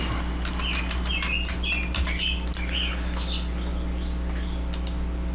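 Typing on a computer keyboard: scattered key clicks, over a steady low electrical hum.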